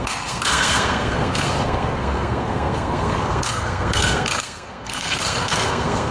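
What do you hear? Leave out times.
Steel practice rapiers and daggers clashing in sparring.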